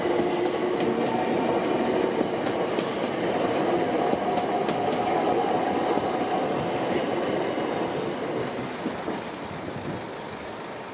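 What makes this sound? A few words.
train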